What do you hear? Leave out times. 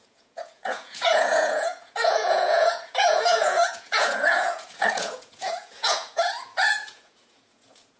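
French bulldog puppy barking and yapping impatiently in quick runs, demanding a hand brush she can't reach.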